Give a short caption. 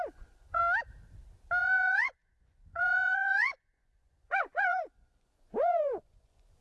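A man's voice imitating California spotted owl calls, mixed together.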